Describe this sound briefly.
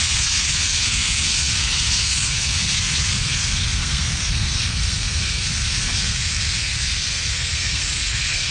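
A huge flock of European starlings chattering and calling all at once as a dense, continuous din, over a low wind rumble on the microphone.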